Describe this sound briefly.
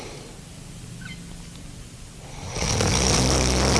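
Experimental noise recording.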